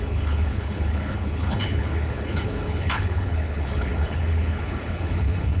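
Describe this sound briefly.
A metal basket of vegetables is lowered and settled into a beer keg, with a few sharp metal clinks and knocks over a steady low rumble.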